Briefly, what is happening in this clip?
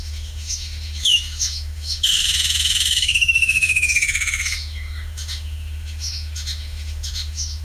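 Birds calling.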